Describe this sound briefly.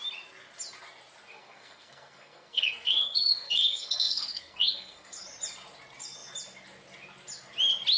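A tledekan songbird singing in lively bursts of rapid, varied high chirps and twitters.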